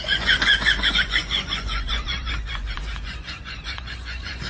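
Rapid, even animal chirping, several short calls a second, loudest at first and fading away.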